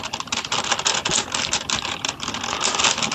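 Plastic Gigaminx puzzle being twisted by hand: a fast, faint run of clicks and rattles as its layers turn, with one sharper click about two and a half seconds in, then thinning out near the end.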